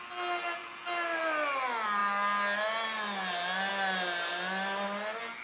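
Dremel rotary tool with a cut-off wheel cutting a plastic shim. Its whine drops in pitch and gets louder a little over half a second in as the wheel bites into the plastic under load, then wavers at the lower pitch while cutting continues.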